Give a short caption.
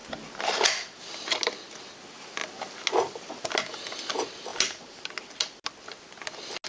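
Handling noise: irregular sharp clicks and short rustles as a hand touches and moves around a metal camera-lamp.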